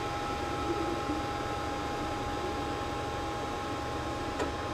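Creality CR-10S Pro 3D printer running a print: a steady fan whir under a constant high whine, with soft movement sounds from the print head's motors. One sharp click comes about four and a half seconds in.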